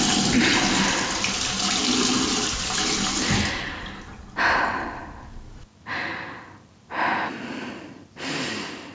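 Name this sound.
tap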